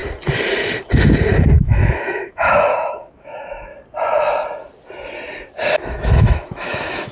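A hiker breathing hard from the exertion of a steep, rough climb: a run of heavy gasping breaths in and out. Louder low thumps come in about half a second in and again near the end.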